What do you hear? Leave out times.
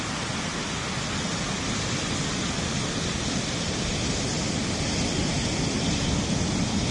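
Steady rush of small waves breaking and washing up a sandy beach, mixed with wind.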